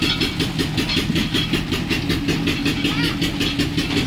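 Mustard-oil expeller machine driven by a single-cylinder diesel ('Peter') engine, chugging steadily at about eight beats a second.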